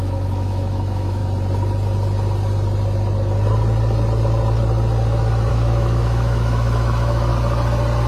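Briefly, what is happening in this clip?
JCB backhoe loader's diesel engine running loud and steady under load.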